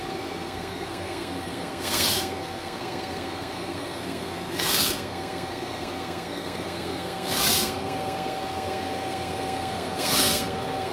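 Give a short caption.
Mimaki 3042 HG UV-LED flatbed printer running a print job.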